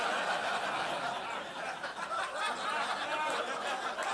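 Audience laughing, many voices at once, starting loudly and easing a little toward the end.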